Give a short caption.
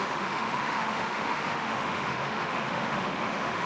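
Ford Mustang GT V8 with aftermarket boomtubes exhaust pipes running steadily at cruising speed in a road tunnel, heard from inside the car.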